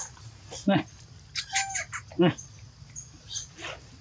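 Baby monkey giving two short, high cries about a second and a half apart.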